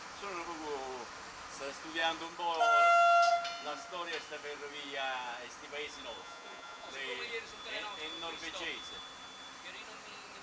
Tufo, Avellino, Italy - past tracs
The recording was made on the train between Benevento and Avelino, from its stations and surrounding landscapes. The rail line was shut down in October 2012.
21 July 2012, 13:55